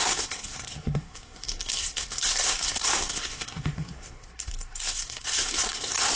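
Foil trading-card pack wrappers being torn open and crinkled by hand, in three bursts of tearing and crackling.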